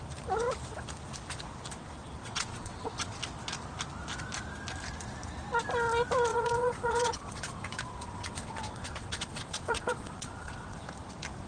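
Domestic hens pecking food off paving stones, with sharp beak taps scattered throughout. Brief clucks come near the start and near the end, and a louder held call of about a second and a half comes in the middle.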